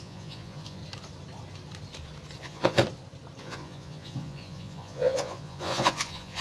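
Magazine of a toy gel-ball blaster being handled: two sharp clicks about two and a half seconds in, then a cluster of clicks and rattles near the end.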